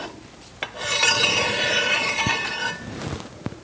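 Aluminium on aluminium: a 48-inch wire-EDM-cut aluminium piece sliding up out of the bar it was cut from, a faint scraping rub lasting about two seconds, with a couple of small ticks near the end.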